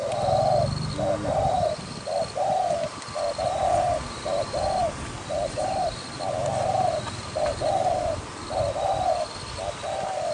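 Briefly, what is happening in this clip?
Spotted doves cooing.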